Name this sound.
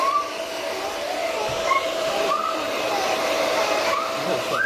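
hair dryer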